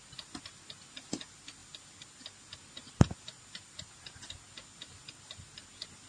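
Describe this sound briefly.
Clock in a carved wooden barometer-thermometer wall piece ticking faintly, with quick, even ticks.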